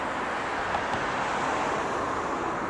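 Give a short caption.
DAF CF tractor unit hauling a curtainsider semi-trailer drives past.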